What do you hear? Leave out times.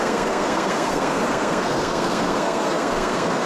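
Shallow, clear river running steadily over a stony bed, a constant rush of moving water.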